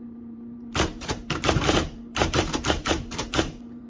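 1980 IBM Selectric III electric typewriter typing quickly, its Letter Gothic golfball typeball striking the cardstock in rapid runs. The strikes start about a second in, pause briefly, then run on again, over a steady hum.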